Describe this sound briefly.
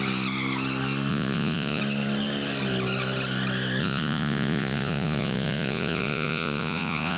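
Small sport motorcycle's engine held at high revs while its rear tyre spins and squeals on concrete, the bike circling in a burnout drift.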